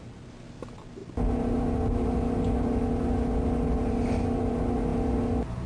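A machine's steady electric hum that switches on suddenly about a second in and cuts off about four seconds later.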